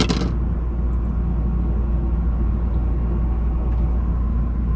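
A few quick clicks and rattles as metal computer hardware is handled, then a steady low mechanical hum with a faint even hiss.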